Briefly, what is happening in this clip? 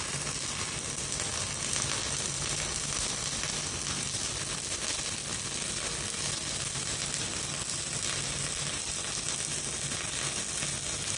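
Flux-cored arc welding a bead on mild steel plate with .052 flux-core wire at 25 volts.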